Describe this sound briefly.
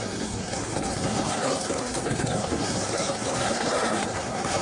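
Longboard wheels rolling over an asphalt path, making a steady rolling noise.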